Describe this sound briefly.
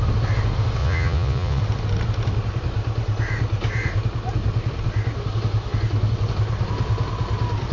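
Motorcycle engine running steadily under way, heard from the rider's seat.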